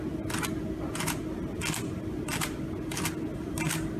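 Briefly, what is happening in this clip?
Stepper motors of an Arduino-driven Rubik's Cube solver turning the cube's faces.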